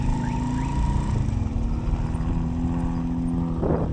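Suzuki GS150SE motorcycle's single-cylinder four-stroke engine running steadily while riding, with rough road and wind noise underneath. There is a brief rush of noise near the end.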